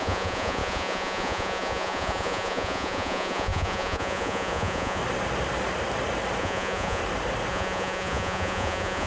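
Steady rush of floodwater flowing across a street, with the low rumble of a car driving through the water that swells about three and a half seconds in and again near the end.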